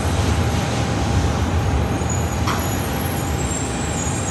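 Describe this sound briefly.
700 series Rail Star shinkansen moving slowly alongside the platform.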